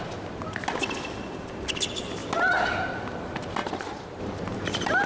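Tennis rally: sharp pops of the ball coming off the racket strings about once a second, and twice a short grunt from the player striking the ball.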